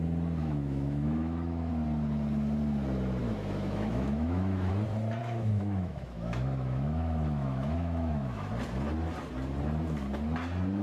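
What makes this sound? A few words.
car engine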